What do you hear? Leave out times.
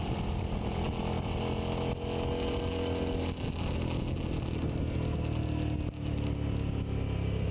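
Sport motorcycle engine running at part throttle, its revs easing down from about 4,500 to 2,500 rpm as the bike slows.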